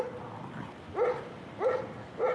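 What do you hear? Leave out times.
Kangal shepherd dogs play-fighting, with one giving a run of short barks.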